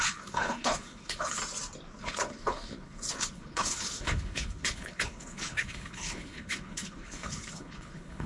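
Irregular clinks and scrapes of metal dishes and utensils, with a louder knock about four seconds in.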